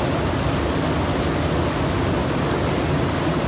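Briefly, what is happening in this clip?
Small two-tiered river waterfall, water pouring steadily over rock ledges into the pool below: a constant, even rush of water that never lets up.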